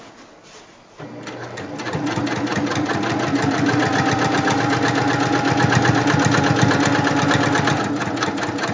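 Sewing machine stitching through a quilted binding. It starts about a second in, quickly speeds up to a steady, fast run of needle strokes, and eases off slightly near the end.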